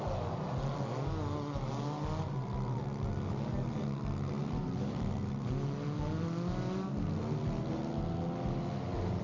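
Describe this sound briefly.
Several demolition-derby car engines revving and running together, their pitches rising and falling as they accelerate and back off.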